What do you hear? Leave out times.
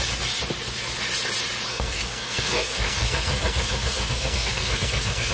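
McCulloch 1385 steam cleaner's wand hissing out steam in a continuous jet.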